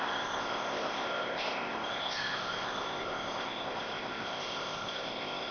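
Steady mechanical din of factory machinery running: a dense hiss with several steady high whining tones.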